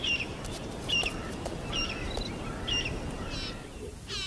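Birds calling against a faint outdoor background: short high chirps about once a second, then two quick trilled calls near the end, with a few faint ticks.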